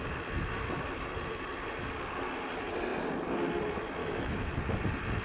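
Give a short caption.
Knobby 29-inch Maxxis mountain-bike tyres rolling over paving at riding speed, giving a steady tread hum, with wind buffeting the action-camera microphone.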